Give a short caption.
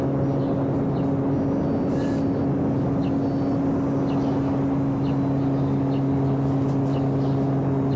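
Electric motor and propeller of a homemade radio-controlled floatplane running at a steady throttle: a constant pitched drone that holds one note.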